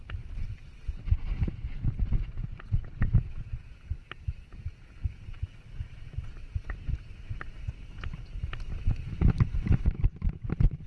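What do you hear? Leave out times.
Mountain bike descending a rooty dirt trail at speed: wind buffets the microphone with a low rumble while the bike clatters and knocks over roots and bumps.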